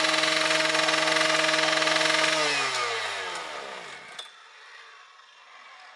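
Cembre Robokatta automatic rail saw's petrol engine running steadily at high speed with its abrasive cutting disc spinning, then cutting out a little under two and a half seconds in; the pitch falls away over about a second and a half as engine and disc wind down, ending in a small click.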